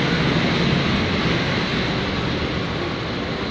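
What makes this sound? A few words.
dog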